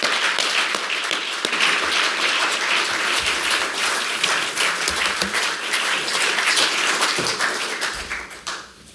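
Small audience applauding, starting with a few separate loud claps, then steady clapping that dies away about eight and a half seconds in.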